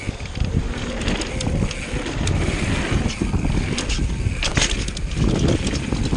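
Mountain bike being ridden downhill, its tyres rumbling over wooden boardwalk planks and then dirt, with wind buffeting the microphone. Sharp clatters from the bike come through about five seconds in.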